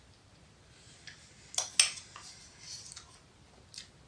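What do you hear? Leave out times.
Metal spoon clinking and scraping against a ceramic bowl while ice cream is eaten: a few short, faint clicks.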